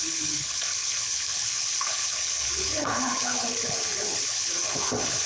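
Onions and ginger-garlic paste sizzling in hot oil in a clay cooking pot, with a steady hiss. A wooden spatula knocks and scrapes against the pot a few times, around the middle and near the end.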